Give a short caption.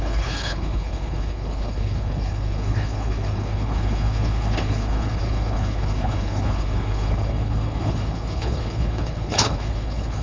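Cat crawler excavator's diesel engine running steadily as it digs sand, with a couple of sharp metallic clanks.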